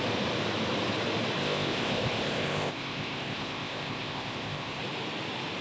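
Waterfall water rushing down over rocky cascades: a steady, loud rush of noise that drops slightly in level about three seconds in.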